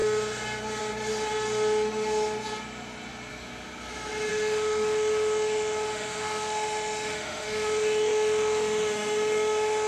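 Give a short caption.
CNC router spindle with its bit cutting through MDF: a loud, steady high whine over cutting noise.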